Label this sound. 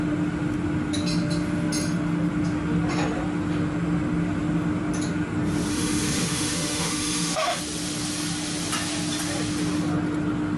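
griddle sizzle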